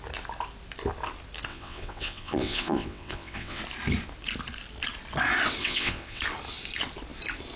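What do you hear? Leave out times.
Close-miked eating sounds.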